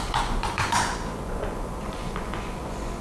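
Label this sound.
water tap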